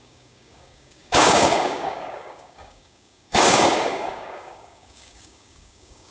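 Two shots from a 9mm Canik pistol, about two seconds apart, each trailing off over about a second.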